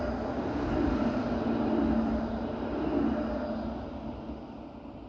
Soundscapes > Urban
ratikka16 copy
traffic, tram, vehicle